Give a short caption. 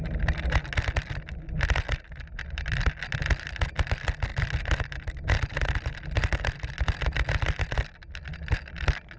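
Mountain bike ride noise heard from a camera on the bike: wind buffeting the microphone and tyres rumbling over the dirt trail, with constant rattles and knocks from the bike over rough ground.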